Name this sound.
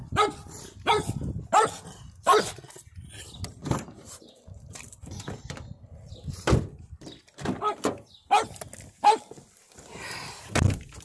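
dog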